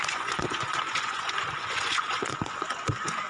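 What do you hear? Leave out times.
Hands scooping and splashing shallow muddy rainwater, with irregular splashes and small knocks.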